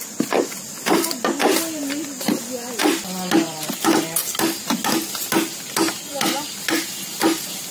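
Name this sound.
machete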